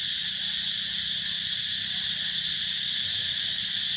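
Steady, high-pitched drone of an insect chorus, unbroken and even in level.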